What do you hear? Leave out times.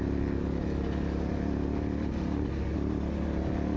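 Sport ATV engine running as the quad is ridden.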